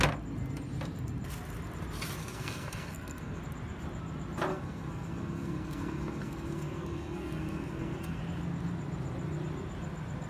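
Street-stall background noise: a steady low mechanical hum, with a sharp knock just after the start and a smaller click about four and a half seconds in.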